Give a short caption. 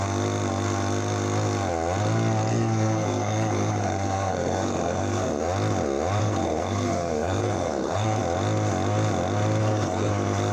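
Two-stroke chainsaw running continuously while cutting into an areca palm stump at ground level, its engine pitch wavering up and down under load, with a couple of brief dips.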